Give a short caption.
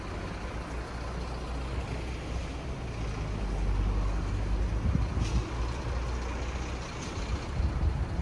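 A heavy road vehicle's engine running close by in street traffic.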